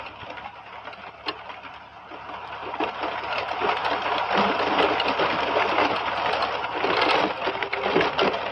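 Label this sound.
rain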